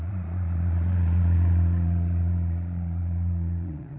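A car's engine close by, running at a steady low-revving note as the car rolls along the pit lane, its pitch dipping slightly near the end.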